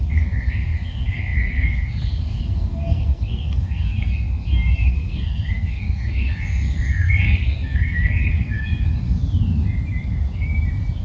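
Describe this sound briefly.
Woodland birdsong: several small birds chirping and warbling in short phrases, over a steady low rumble.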